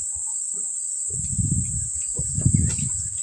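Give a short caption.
Steady high-pitched insect drone, with irregular low thuds and short knocks as oil palm fruit bunches are pitched up onto a truck's load and handled with poles.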